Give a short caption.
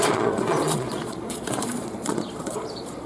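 Three sharp wooden knocks.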